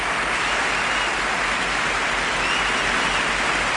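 Large audience applauding, a dense, even clapping that holds steady throughout.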